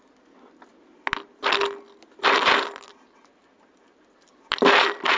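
Shelled green peas being handled in a stainless steel bowl: a click, then three short bursts of peas rattling against the metal.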